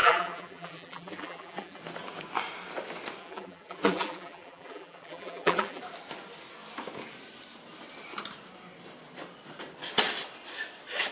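DJI Spark's cardboard retail box being handled and opened: papery scrapes and rustles of the box sliding in the hands, with scattered sharp taps and knocks. The loudest are just after the start, about four seconds in, and near the end.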